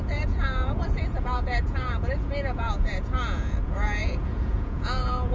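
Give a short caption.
A woman talking almost without pause over the steady low rumble of a car on the road, heard from inside the cabin.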